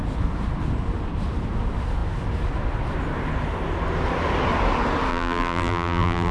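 Street traffic: road vehicles running past, with one growing louder and passing in the second half.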